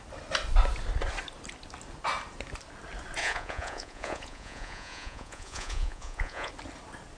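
Hands moving wet chunks of chile-marinated venison into a foil-lined baking tray: irregular squishes and soft handling sounds, with a dull thump about half a second in.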